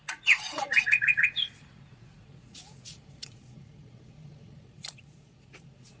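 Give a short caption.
A bird chirping.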